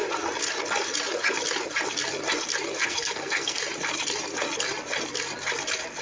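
Cow being milked by hand into a steel bucket: jets of milk squirting into the pail, one after another in a quick, steady rhythm of squeezes.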